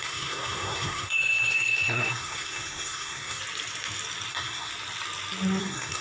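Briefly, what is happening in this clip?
Anchovies deep-frying in hot oil: a steady bubbling sizzle.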